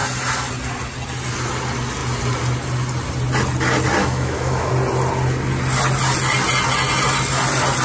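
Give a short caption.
Water spraying against a pickup truck's body during a wash: a continuous hiss that swells and fades as the spray moves, over a steady low hum.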